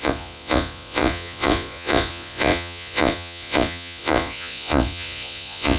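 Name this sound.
hammer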